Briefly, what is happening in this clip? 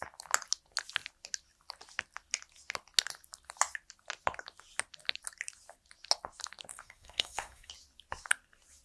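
Fingertips and palms pressing and sliding over a mannequin head's slick, product-coated face in a facial massage. They make a rapid, irregular run of sticky, wet crackles and small clicks.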